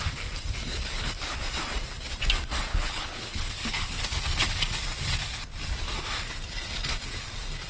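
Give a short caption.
Dry sand-and-cement block crunching and crumbling as hands squeeze it apart, a continuous gritty crackle of many tiny grain clicks.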